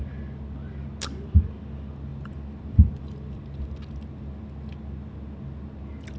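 A few scattered sharp clicks and two dull low thumps over a faint steady hum. The loudest thump comes about three seconds in.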